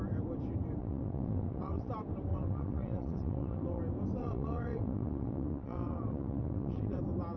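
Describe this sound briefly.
A woman talking inside the cab of a cargo van, over the van's steady engine and road noise.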